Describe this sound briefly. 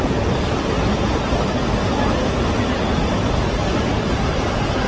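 Waterfall rushing steadily into a rock pool, a continuous even rush of water.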